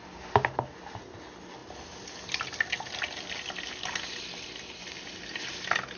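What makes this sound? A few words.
stirring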